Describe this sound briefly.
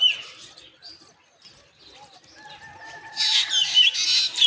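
Mynas calling at a nest with nestlings.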